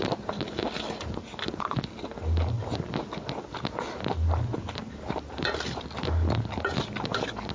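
Close-up chewing and slurping of fried instant noodles, with a spoon and fork clicking and scraping on a steel plate. A low thud sounds about every two seconds underneath.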